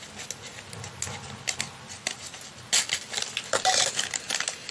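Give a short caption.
Small plastic diamond-painting drills and clear plastic trays being handled while the leftover drills are put away: scattered light clicks and taps.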